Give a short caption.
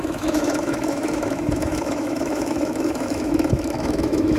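Bench drill press running with a steady motor hum while its large boring bit cuts into a wooden board.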